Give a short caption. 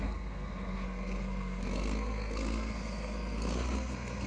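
Caterpillar D7R Series 2 bulldozer's Cat C9 diesel engine running steadily as the dozer tracks down off a trailer, with repeated loud clanks of the steel tracks on the deck.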